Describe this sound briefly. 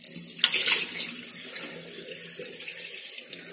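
Tap water running into a washbasin while cupped hands catch it and splash it onto the face to rinse off face wash.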